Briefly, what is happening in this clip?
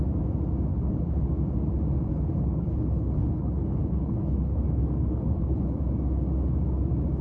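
Boeing 737-700 cabin noise heard from a window seat beside the wing: the CFM56-7B turbofan engines and airflow make a steady, even low rumble.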